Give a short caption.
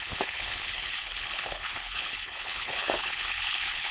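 Hot oil sizzling steadily in a steel kadhai as stuffed brinjals are dropped into fried garlic and cumin and turned with a spatula, with a few short clicks and knocks scattered through.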